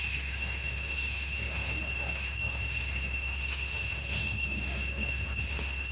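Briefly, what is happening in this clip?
Steady insect chorus: a continuous high-pitched drone that holds one level throughout, over a low steady rumble.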